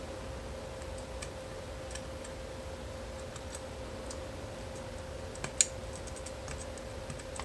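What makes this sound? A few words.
lock pick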